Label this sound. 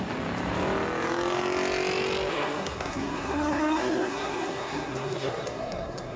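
race car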